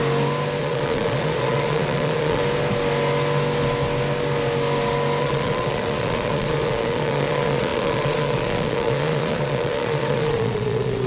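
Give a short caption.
Detroit Diesel 3-53 three-cylinder two-stroke diesel in a Clark 664B skidder, running under load as the skidder travels, heard right beside its exhaust muffler.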